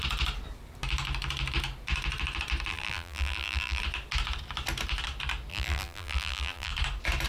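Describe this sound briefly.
Logitech G Pro mechanical keyboard with GX Brown tactile switches being typed on: a fast, steady stream of key clicks.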